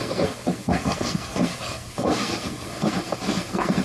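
Cardboard shipping box being handled and dug into: a string of short knocks and rustles of the flaps and contents, irregularly spaced.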